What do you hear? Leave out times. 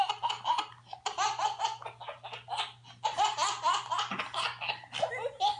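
Toddler laughing hard in repeated bouts of short giggles, with brief pauses between the bouts.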